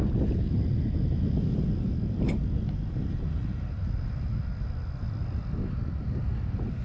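Wind buffeting the microphone: a steady low rumble, with one light click about two seconds in.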